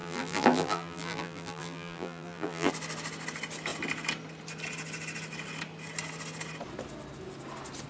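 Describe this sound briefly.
A toothbrush scrubbing soapy engine-bay parts in rapid back-and-forth strokes that come in bursts, with a few sharp clicks between them.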